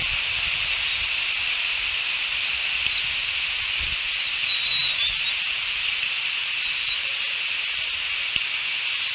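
Outdoor ambience at an eagle nest: a steady high hiss, a few faint high chirps around three to five seconds in, and low rustles near the start and about four seconds in.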